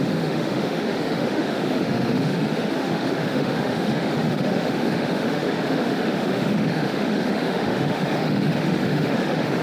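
Steady low rushing outdoor background noise with no distinct calls or knocks, as picked up by a nest cam's open microphone.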